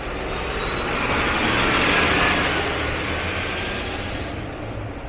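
A motor vehicle driving past on a city street: tyre and engine noise swells to its loudest about two seconds in, then fades away.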